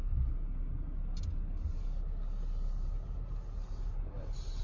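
Steady low rumble inside the cabin of a Porsche Cayenne SUV as it creeps down a steep, rough off-road slope.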